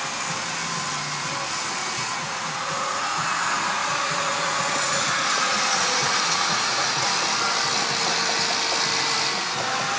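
A handheld power tool working a Bath stone fireplace header, with a steady whirring hiss. It gets louder and brighter from about four seconds in and drops back near the end.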